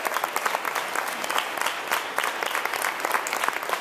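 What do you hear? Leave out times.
Congregation applauding, many hands clapping steadily together.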